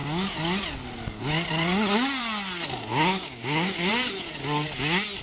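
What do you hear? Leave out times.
Radio-controlled off-road buggy's small two-stroke engine revving up and down again and again as it is driven hard.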